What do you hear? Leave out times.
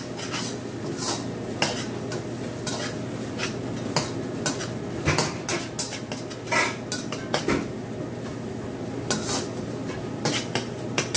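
Pounded spice paste sizzling as it fries in hot oil in a steel wok, with a metal spatula scraping and clicking against the wok as it is stirred.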